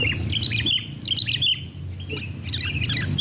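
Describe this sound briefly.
Sooty-headed bulbuls calling in quick bouts of sharp, chattering chirps, several separate bursts, over a steady low rumble.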